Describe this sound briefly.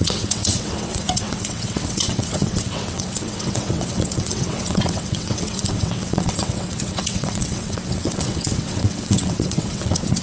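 Log fire crackling in a fireplace: irregular sharp pops and snaps over a steady low rumble.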